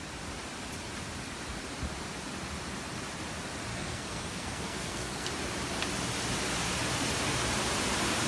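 A waterfall rushing down rockwork: a steady hiss of falling water that grows gradually louder.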